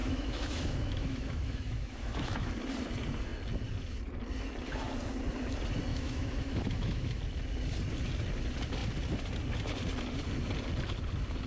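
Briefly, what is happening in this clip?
Wind buffeting the chest-mounted camera's microphone and tyres rumbling over dirt singletrack as an e-mountain bike descends, with a steady hum underneath.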